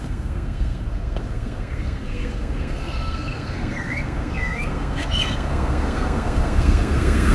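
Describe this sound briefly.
Road traffic.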